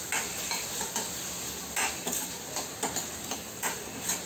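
Steel spoon stirring onion-tomato masala with freshly added dry spice powders in a stainless steel kadai, clinking and scraping against the pan about ten times at an uneven pace over a faint steady sizzle.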